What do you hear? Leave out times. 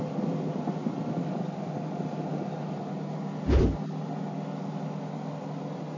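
Combine harvester running steadily, a low mechanical hum of engine and threshing machinery.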